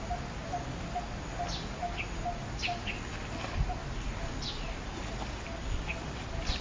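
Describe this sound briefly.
Forest ambience of birds calling.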